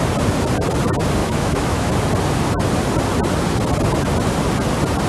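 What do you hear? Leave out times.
Steady hiss of background recording noise, even and unchanging, with no distinct writing strokes standing out.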